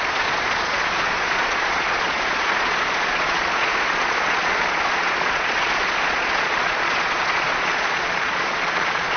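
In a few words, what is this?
applause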